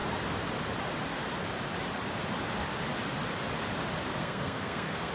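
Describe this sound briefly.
Turbulent whitewater of the Eisbach standing river wave, rushing steadily.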